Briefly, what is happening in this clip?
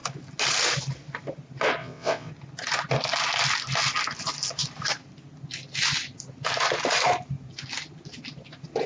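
Hands opening a box of hockey card packs: irregular crinkling, rustling and tearing of foil pack wrappers, with light taps, over a faint steady low hum.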